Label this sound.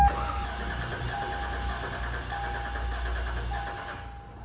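engine cranking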